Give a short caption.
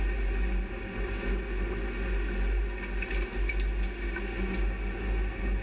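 BMW Compact Cup race car's engine running under load at racing speed, heard from inside the cabin: a loud, steady, even-pitched drone over a heavy low rumble.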